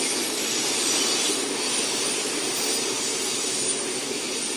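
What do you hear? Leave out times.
Long freight train of red wagons running past below, a steady rumble of wheels on rail.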